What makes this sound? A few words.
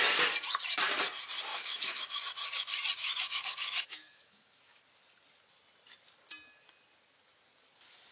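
water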